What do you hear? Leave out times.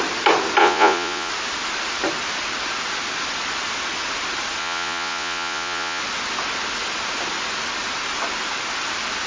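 Hammer driving nails into a wooden wall frame.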